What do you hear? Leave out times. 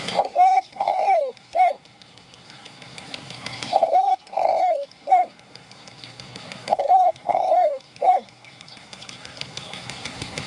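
Spotted dove cooing.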